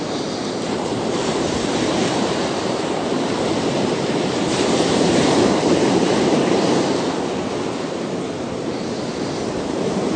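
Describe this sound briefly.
Surf breaking on a sandy beach: a steady wash of waves that swells louder several times as bigger waves break and run up the sand.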